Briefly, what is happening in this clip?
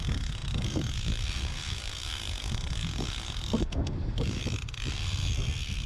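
A fishing reel being wound slowly against the pull of a heavy fish, under steady wind noise on the microphone and a low rumble.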